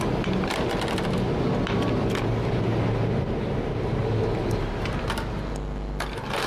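Scattered small clicks and taps of multimeter test probes and circuit boards being handled on a workbench, with a brief burst of handling noise about six and a half seconds in, over a steady low hum.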